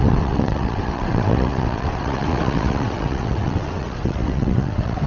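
Sea surf breaking and washing up a sandy beach: a steady low rumble, with wind buffeting the microphone.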